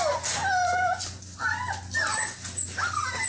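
Norwegian Buhund puppies about four and a half weeks old whimpering and whining: many short, high, wavering cries, several times a second, overlapping one another.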